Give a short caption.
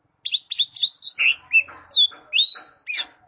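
Caged leafbird (cucak ijo mini) singing vigorously in bursts of quick, varied chirps and sliding whistles.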